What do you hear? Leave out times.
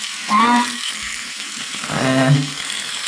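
A child's battery-powered electric toothbrush running in the mouth with a faint steady buzz, its battery run down. Long open-mouthed 'aah' voice sounds come over it.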